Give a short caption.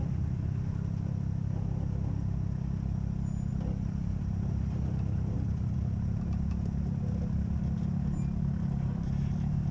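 Off-road vehicle engine running continuously under load. Later on its pitch rises and falls several times as it revs, with scattered knocks.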